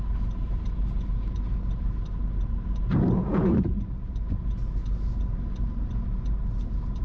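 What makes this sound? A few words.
windshield wiper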